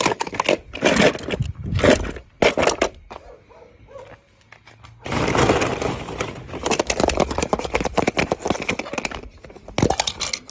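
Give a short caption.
Hollow plastic ball-pit balls rustling and clacking together as a hand rummages through them. There are a few short bursts first.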